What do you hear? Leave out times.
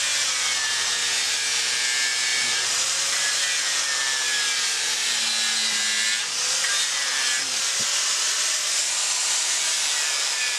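Electric angle grinder with an abrasive sanding disc running at speed against a monkeypod wood carving: a loud, steady hiss of the disc on the wood, with the motor's whine wavering up and down as the disc is pressed in and eased off.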